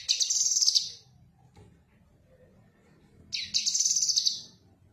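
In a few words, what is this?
leafbird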